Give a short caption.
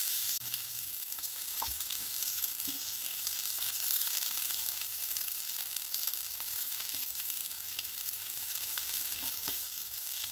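Tomahawk beef steak searing in hot fat in a frying pan: a steady, dense sizzle with occasional pops and crackles.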